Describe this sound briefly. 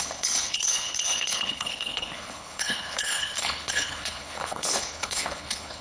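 A paver's hammer tapping cobblestones down into a sand bed, with sharp stone-and-metal clinks in quick, irregular succession.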